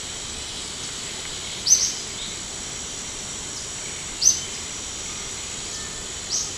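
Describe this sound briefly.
Forest ambience: a steady, high insect drone.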